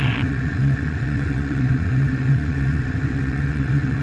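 Steady drone of an Evektor light-sport aircraft's piston engine and propeller in cruise flight, heard from inside the cockpit.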